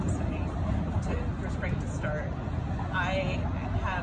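A woman talking over a steady low background rumble, breaking into a brief laugh near the end.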